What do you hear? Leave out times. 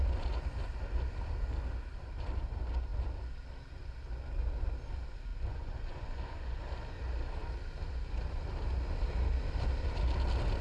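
Wind buffeting the microphone of a Piaggio MP3 500 three-wheeled scooter riding at town speed, with the scooter's engine and tyre noise underneath.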